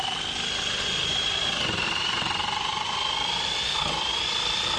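Handheld power tool cutting a plastic car bumper, its motor running steadily with a high whine that wavers in pitch as the load changes.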